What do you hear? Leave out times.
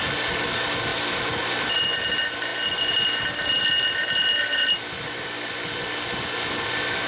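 JET 6-inch bench grinder running steadily while the steel back of an axe head is pressed against its wheel to knock down the mushroomed high spots.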